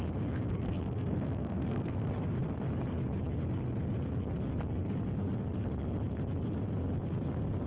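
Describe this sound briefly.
Many off-road dirt bike engines running together, a loud, steady mass of engine noise with no single bike standing out.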